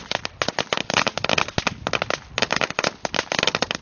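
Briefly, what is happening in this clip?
Crackling Whip double firecracker string going off.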